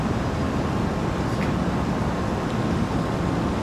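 Steady room noise of an air-conditioned auditorium: an even, low rumble with no other event standing out.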